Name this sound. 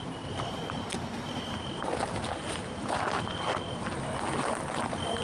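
footsteps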